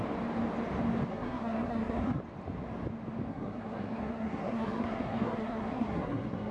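Rolling noise of the departing passenger train's coaches on the rails: a steady rumble with a constant low hum, dipping briefly about two seconds in.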